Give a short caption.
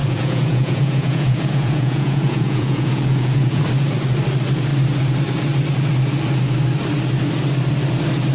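Steady mechanical hum and rumble, even throughout, with a strong low drone and a hiss over it.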